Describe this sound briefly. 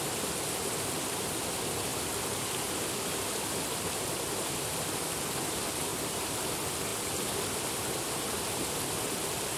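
Water of a shallow mountain stream and small waterfall rushing steadily over rocks.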